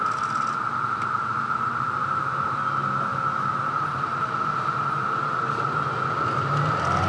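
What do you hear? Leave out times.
Oshkosh L-ATV armored tactical vehicle's diesel engine running off-road, with a steady high whine under it.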